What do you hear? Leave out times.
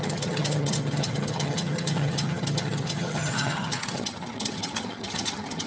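Pachinko machine with its small steel balls clattering through the playfield, a dense rapid rattle of small clicks.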